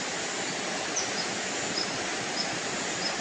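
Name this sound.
outdoor ambience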